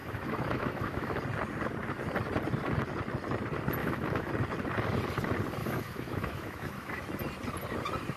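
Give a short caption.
Steady rushing and rumbling noise of wind buffeting the microphone as the camera moves along the road.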